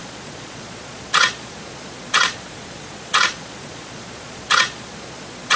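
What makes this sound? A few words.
clicking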